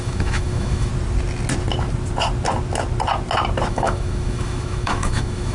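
A run of small plastic clicks and taps as a cosmetic glitter-gel jar is handled and its screw lid twisted off, then one sharper click about five seconds in.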